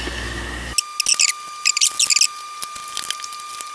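Light clicks and rustles of thin wooden kumiko strips being handled and pressed together at their notched joints, in two short clusters with a few scattered ticks after. A faint steady high tone sits underneath from about a second in.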